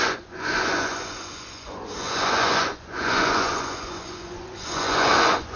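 A man breathing audibly close to the microphone: several slow breaths in and out, each a soft rushing swell.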